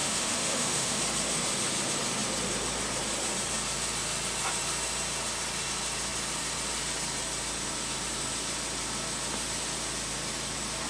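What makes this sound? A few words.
sawmill engine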